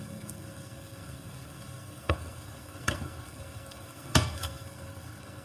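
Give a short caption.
Fish sauce and sugar mixture sizzling steadily in a frying pan as pieces of fried fish are laid into it. Occasional sharp clicks of chopsticks against the plate and pan come through.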